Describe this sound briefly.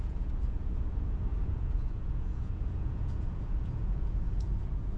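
Steady low engine and road rumble heard inside the cab of a 31-foot motorhome driving along a city street.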